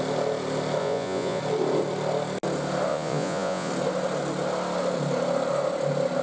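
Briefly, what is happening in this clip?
Cordless reciprocating saw (sawzall) cutting lengthwise through a fibreglass car bonnet, the motor and blade running steadily with a few momentary breaks.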